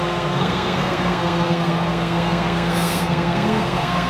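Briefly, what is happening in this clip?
Steady motor hum of a camera drone in flight, its pitch stepping up and down as it manoeuvres, over faint distant voices.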